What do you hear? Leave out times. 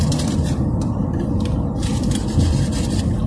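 Car cabin road noise.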